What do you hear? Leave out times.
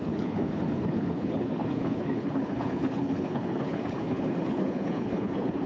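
Freight wagons rolling past close by.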